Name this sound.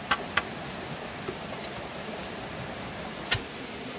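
knocks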